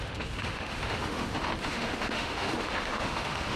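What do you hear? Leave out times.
Diamondback Recoil mountain bike rolling over a dirt trail: a steady rumble of wind and tyre noise with scattered clicks and knocks from the bike.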